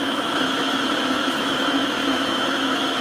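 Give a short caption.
Small electric food processor running steadily with an even motor hum and a steady high whine, whipping garlic, egg white and lemon into an emulsion as oil is drizzled in.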